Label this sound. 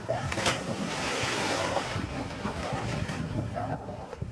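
splash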